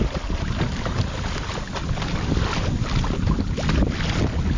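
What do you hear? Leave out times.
Wind buffeting the microphone over water rushing and splashing around a paddled kayak on a choppy river.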